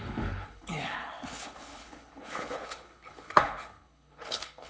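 Cardboard kit box being opened by hand and its contents handled: a run of rubbing and knocking sounds, with one sharp knock about three and a half seconds in.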